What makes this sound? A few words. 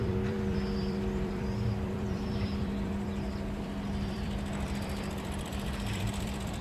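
church bell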